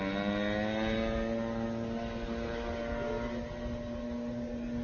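Radio-controlled model airplane's engine and propeller running steadily, the pitch rising a little over the first second or two and then holding.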